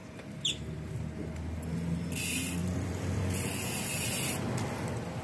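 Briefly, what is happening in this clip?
Cars driving past on the road.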